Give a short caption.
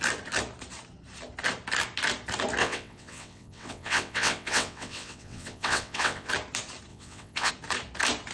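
A deck of tarot cards being shuffled by hand.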